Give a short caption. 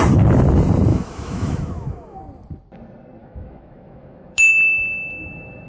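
Hair dryer blowing at close range on a calculator: a steady rushing of air with a faint hum.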